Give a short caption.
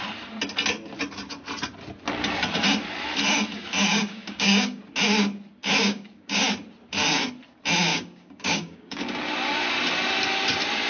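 Drain-clearing equipment working on a kitchen drain line clogged with grease.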